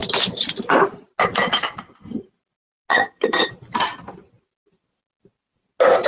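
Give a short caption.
Metal kitchen utensils and dishes clinking and clattering against each other in four short spells, with a slight ring to the clinks.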